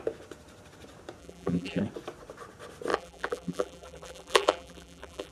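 A fingertip rubbing fingerprint powder across a sheet of paper laid over a metal engine cover: soft, scattered paper-rubbing and scratching noises with a few light clicks, one sharper click near the end. The rubbing traces the cover's sealing edge to mark out a gasket.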